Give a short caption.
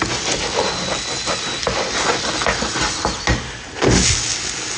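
Aloo paratha sizzling and crackling on a hot tawa.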